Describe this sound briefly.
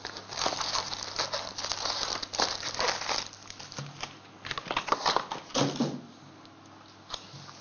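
Foil wrappers of Topps Formula 1 trading card packs crinkling as a handful is lifted out of the box and stacked.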